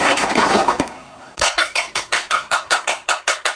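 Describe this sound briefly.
Dogs' paws scrabbling and rustling on a fabric paddling-pool liner.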